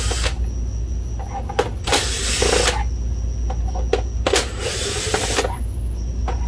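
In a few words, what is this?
cordless drill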